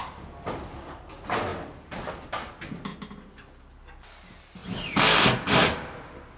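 Work on steel siding panels: a run of knocks and taps, then a loud harsh scrape lasting about a second, four and a half seconds in.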